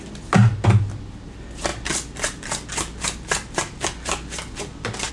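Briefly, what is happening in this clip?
A tarot deck being shuffled by hand.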